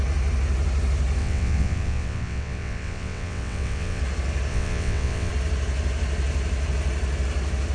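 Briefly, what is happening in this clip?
1987 Chevrolet C20 pickup engine idling steadily.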